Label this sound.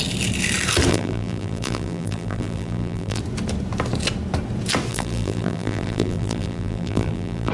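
tape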